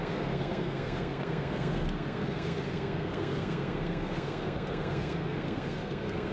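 Steady rushing drone with a low hum under it, unbroken and even.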